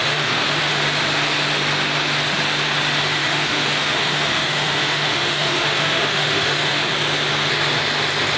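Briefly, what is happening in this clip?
Air compressor for spray-painting furniture running steadily: a constant low hum under a loud, even hiss.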